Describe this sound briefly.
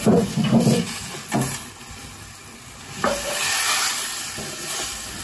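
Wooden spoon stirring vegetables in a dark metal pot, knocking and scraping against the pot, over a light sizzle as the vegetables sauté in olive oil without water.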